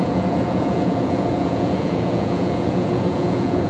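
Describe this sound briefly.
Steady hum of a stationary electric train heard from inside its cab, with several constant tones from its onboard equipment.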